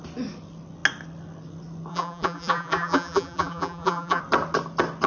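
Metal spoon clinking against a glass bowl while Oreo biscuits are mashed into milk, a single clink about a second in, then a steady run at about four clinks a second from two seconds in. A low steady hum runs underneath.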